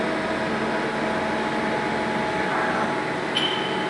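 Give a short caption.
CNC lathe and its pneumatic rod-piece auto loader running, a steady hum of several constant tones.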